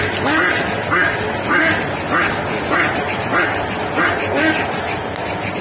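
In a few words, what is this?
animal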